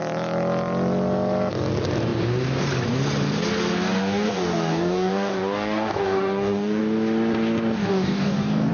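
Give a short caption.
Turbocharged 1.8-litre Mazda BP four-cylinder engine of an Exocet track car working hard. Its note holds, dips and climbs again several times as the car drives past.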